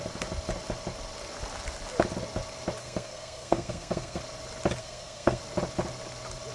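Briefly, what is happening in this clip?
Horse's hoofbeats on a dirt arena.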